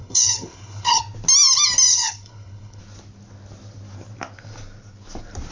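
Squeaky rubber donut dog toy squeaked by a dog's bites: two short squeaks about half a second in, then a longer wavering squeak around one and a half seconds in, followed by small knocks of the toy and paws on the carpet.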